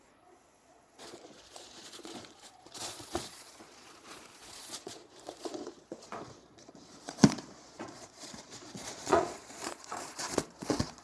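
White protective wrapping crinkling and rustling as it is handled and pulled around the round frames of an LED ceiling light, starting about half a second in, with a few sharp knocks; the loudest comes about two thirds of the way through.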